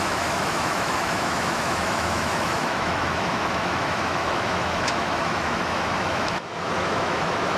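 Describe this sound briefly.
Steady rushing roar of aircraft in flight, air and jet-engine noise, heard from a tanker during aerial refuelling of an F-22 Raptor.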